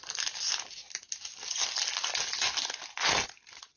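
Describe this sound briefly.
Kaldheim booster pack's plastic foil wrapper being torn open by hand: a few faint clicks.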